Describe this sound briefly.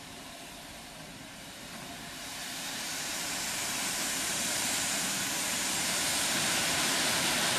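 Steam locomotive venting steam with a loud, steady hiss.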